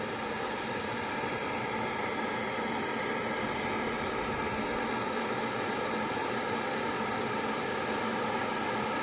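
Handheld gas torch flame hissing steadily as it keeps solder molten for tinning a stripped brushless motor wire, then shut off abruptly near the end.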